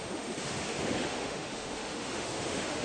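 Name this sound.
wind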